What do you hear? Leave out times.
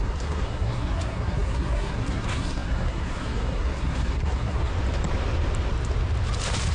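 Footsteps crunching through snow.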